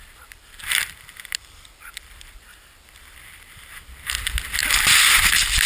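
Deep powder snow hissing and spraying under a rider's turns, with wind buffeting the camera microphone. Two short swishes at the start and about a second in, then a longer, louder rush of snow spray over the last two seconds.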